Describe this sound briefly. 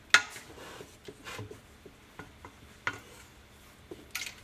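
A utensil stirring a thick tomato sauce in a stainless steel stockpot, clinking and scraping against the pot's sides in irregular knocks.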